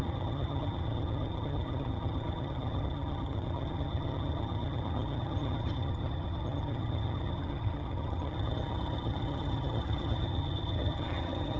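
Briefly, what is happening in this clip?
Kirovets K-700A tractor's V8 diesel engine running loud and steady under the hood, heavy and low.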